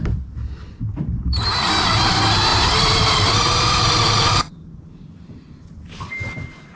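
Cordless drill running for about three seconds, spinning the input shaft of a rebuilt Tuff Torq K46 transaxle to turn its axles as a bench test; the drill's whine starts a little under one and a half seconds in and cuts off suddenly.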